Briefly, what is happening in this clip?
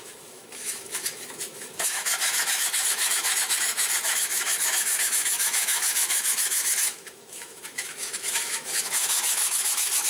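Sandpaper on a hand sanding block rubbing a wooden model-glider fuselage in quick back-and-forth strokes.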